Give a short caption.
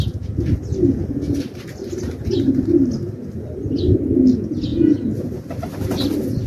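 A flock of domestic pigeons cooing continuously, many low overlapping coos, with a few brief flutters of wings now and then.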